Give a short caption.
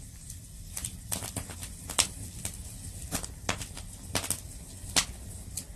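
Wood log fire crackling, with irregular sharp pops and snaps over a low steady hiss.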